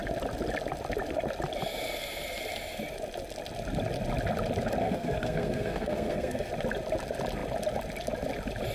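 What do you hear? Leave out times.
Scuba diver breathing through a regulator, heard underwater through a camera housing.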